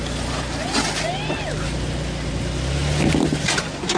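Jeep Wrangler Rubicon engine running at low revs as the Jeep crawls over a rock step, the engine note rising a little near the end. A few sharp knocks and crunches near the end are the loudest sounds.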